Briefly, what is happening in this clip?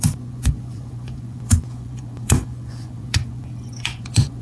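LEGO plastic pieces clicking as they are snapped and pressed together by hand.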